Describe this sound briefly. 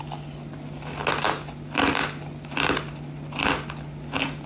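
Close-miked crunching and chewing of pieces of white ice dusted with matcha powder.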